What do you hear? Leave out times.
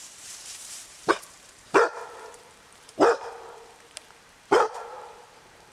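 A hunting dog barking.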